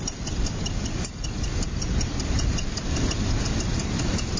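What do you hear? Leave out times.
Backpack paramotor engine idling steadily while the pilot holds the wing up before take-off, with an even, repeated ticking running through it.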